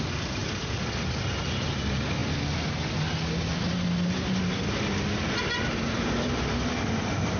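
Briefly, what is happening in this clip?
Busy city street traffic: a steady roar of road noise and engines.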